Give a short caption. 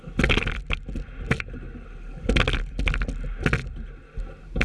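Racing single scull being rowed at a steady rate.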